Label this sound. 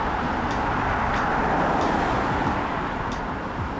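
traffic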